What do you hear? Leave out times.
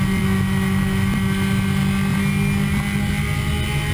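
Mazda Miata race car's four-cylinder engine at high revs, heard from on board, pulling hard with its pitch climbing slowly and dropping sharply a few times, over steady road and wind noise.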